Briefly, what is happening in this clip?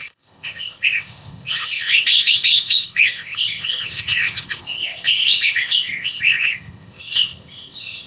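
Caged red-whiskered bulbuls singing: quick chattering, warbling phrases one after another with only brief pauses.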